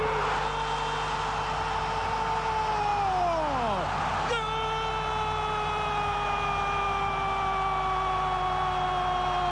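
Football commentator's drawn-out goal cry: one long high held note that slides down and breaks off about four seconds in, then a second long held note that slowly sinks in pitch.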